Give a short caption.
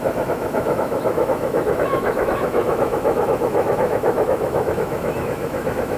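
Distant steam locomotive, S&DJR 7F 2-8-0 No. 88, working hard up a gradient, its exhaust a steady, rapid chuffing that grows a little louder as it comes into view.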